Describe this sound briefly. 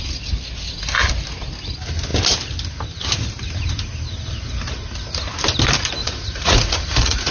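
Scattered sharp knocks and clatter of dry bamboo slats as a woven bamboo panel is worked into place against a bamboo frame.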